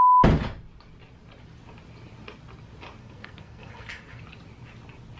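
A loud steady censor bleep that cuts off suddenly about half a second in, followed by faint scattered clicks and smacks of chewing.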